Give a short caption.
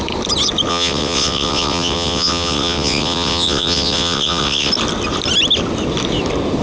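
Steady wind noise on the microphone over the surf below the pier. Faint rapid ticks and a rhythmic squeak come from a spinning fishing reel being cranked as a fish is reeled in.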